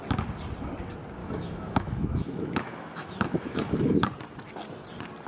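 A basketball dribbled on an asphalt court, with sharp thuds at uneven intervals and the scuffing footsteps of players running.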